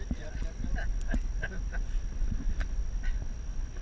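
Scattered light knocks and scrapes of movement on the rock, with wind rumbling on the microphone and a steady faint high whine.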